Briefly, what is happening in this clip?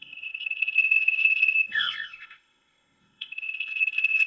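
Common iora (cipoh) singing.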